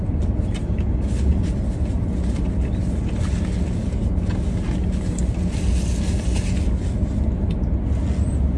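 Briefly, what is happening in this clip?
Steady low rumble of a parked car idling, heard inside the cabin.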